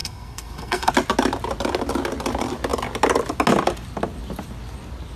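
Small plastic balls clattering against a plastic water table: a rapid run of light clicks and knocks lasting about three seconds, with the loudest knock near the end.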